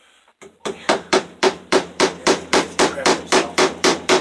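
Hammer rapidly and evenly tapping a cable staple over an electrical wire, about four sharp strikes a second, starting about a second in.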